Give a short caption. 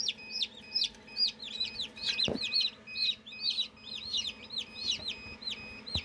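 Newly hatched chicks peeping continuously, a fast run of short high chirps, over a steady low hum.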